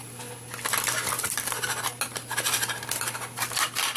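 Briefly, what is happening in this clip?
Hard plastic being handled: rapid clicks, taps and rattles as a wireless mini keyboard is picked up and its plastic battery cover is fitted over the battery compartment.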